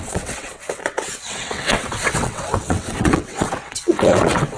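A folded paper poster being unfolded and smoothed flat by hand: stiff paper rustling and crinkling, with irregular sharp crackles as the folds open.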